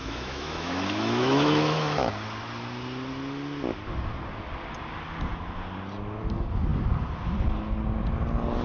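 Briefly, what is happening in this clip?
Several Audi performance cars, among them a TT and an RS4 Avant, accelerating hard past one after another. Each engine's pitch climbs steeply and drops back at the gear changes.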